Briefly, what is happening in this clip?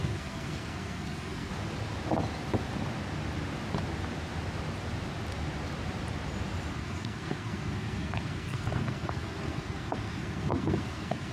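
Wet rough gem silica chrysocolla chunks being handled and set down on a wooden board.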